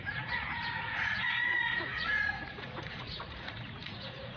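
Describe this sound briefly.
Backyard chickens clucking and calling as they are fed.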